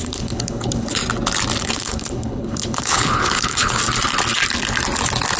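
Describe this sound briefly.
A foil-wrapped baseball-card pack being torn open by hand.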